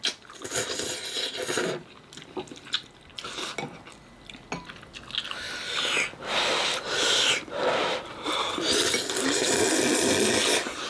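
Close eating sounds of hot stew: slurping of broth and noodles and chewing, with a few sharp clicks of utensils on the bowl early on. The slurping is loudest and longest in the second half.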